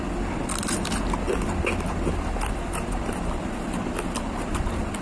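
A person biting into a raw chili pepper close to the microphone: a crisp crunch about a second in, then scattered small crunches and clicks as it is chewed.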